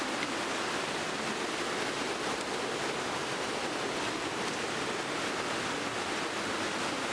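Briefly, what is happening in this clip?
Whitewater torrent cascading through a narrow rock gorge: a steady, loud rush of falling and churning water.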